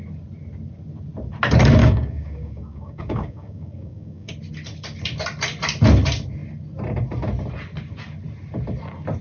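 Handling noises: a loud knock about one and a half seconds in, fitting a plastic bottle being set down on a hard surface, then a run of short clicks and a second knock as wet hands work product through hair.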